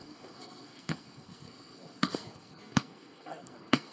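Footsteps on a concrete sidewalk: four sharp footfalls roughly a second apart.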